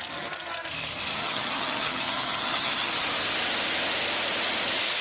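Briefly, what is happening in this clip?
Drag race car engines at the starting line, revving up and down after a burnout.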